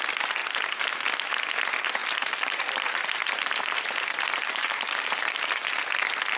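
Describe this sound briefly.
Studio audience applauding.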